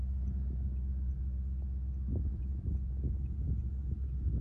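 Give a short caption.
Maserati 3200 GT's 3.2-litre twin-turbo V8 idling steadily, heard from inside the cabin.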